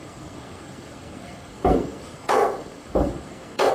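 Four evenly spaced drum hits on a drum kit, about two-thirds of a second apart. The first and third hits are deeper and the second and fourth sharper and brighter, with the second the loudest.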